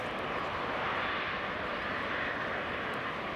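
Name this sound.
jet airliner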